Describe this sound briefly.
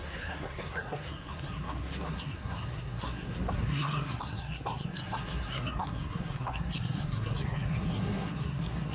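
A flock of young Aseel chickens clucking and peeping, with many short calls scattered throughout over a steady low background rumble.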